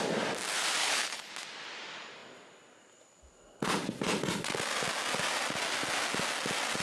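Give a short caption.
Lesli Kruitbuffel consumer firework cake firing shots that burst overhead.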